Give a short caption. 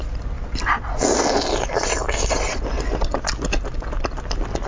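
Close-miked eating of marinated squid: irregular wet bites, chewing and mouth clicks.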